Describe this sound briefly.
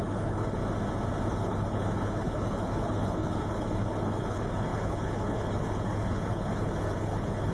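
Helicopter engine and rotor drone in flight, heard from inside the cabin: a loud, steady noise with a strong low hum.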